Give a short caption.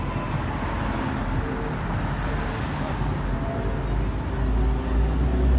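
City road traffic: cars passing with a steady hiss of tyres and engines.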